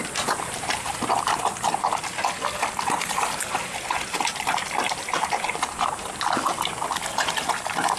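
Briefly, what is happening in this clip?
A bear eating thick grain porridge.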